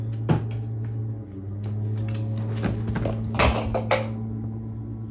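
A steady low hum with a few short knocks and rustles of handling, the loudest cluster about three and a half to four seconds in.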